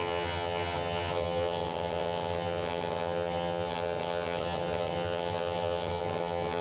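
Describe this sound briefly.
Two-stroke chainsaw running at full throttle under load, its chain ripping lengthwise through a log in an Alaskan chainsaw mill. The engine note wavers as the saw bogs and recovers in the cut.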